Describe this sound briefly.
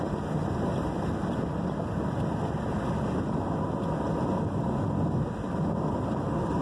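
A car driving on a worn, cracked and patched asphalt road, heard from inside the cabin: a steady rumble of tyres and engine.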